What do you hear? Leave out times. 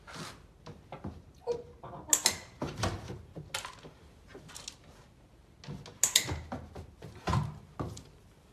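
Scattered sharp clicks and soft knocks and thumps while a hen is clicker-trained on a sheet-covered table: the snap of a handheld training clicker a few times, with bumps from the hen being handled and set down and a plastic treat cup moved about.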